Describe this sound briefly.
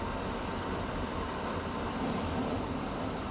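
New York City subway 1 train running through a tunnel, heard from inside the front car. The wheels rumble steadily on the rails and a steady whining tone sits over the rumble.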